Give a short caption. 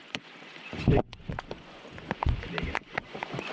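Steady rain hiss with many sharp, irregular ticks of raindrops striking the plastic bag wrapped around the camera.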